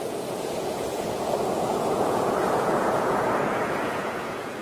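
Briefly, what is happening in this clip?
Sea surf breaking on a sandy beach.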